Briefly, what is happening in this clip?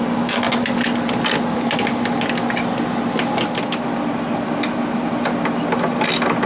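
Scattered clicks and knocks of a coil-over rear shock absorber and hand tools bumping against the motorcycle's frame and fittings as the shock is worked into place, over a steady low hum.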